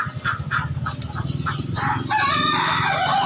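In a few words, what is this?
rooster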